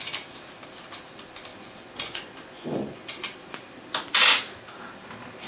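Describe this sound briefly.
Brass key sliding into and out of a five-pin Ifam pin-tumbler cylinder, giving scattered metallic clicks and scrapes as it rides over the pins.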